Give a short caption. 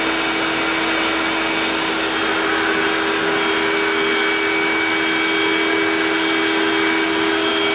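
Makita router on a Onefinity CNC running at speed as it V-carves MDF, with the dust collection drawing air through its hose: a steady whine over an even rush of air.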